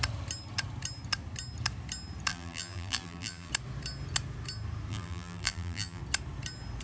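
1998 Zippo lighter's lid being flicked open and snapped shut over and over, a fast string of sharp metallic clicks at about three or four a second, each with a bright ring, pausing briefly past the middle and stopping just before the end.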